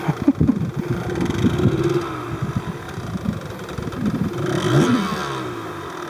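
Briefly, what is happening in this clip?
Yamaha DT125's single-cylinder two-stroke engine running at a low idle and blipped several times, each blip a quick rise and fall in pitch, with a few short pops in between.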